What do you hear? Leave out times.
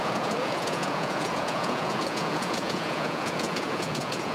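A 7.25-inch gauge miniature railway train running along its track, heard from on board a passenger carriage: a steady rumble with rapid clickety-clack from the wheels over the rails.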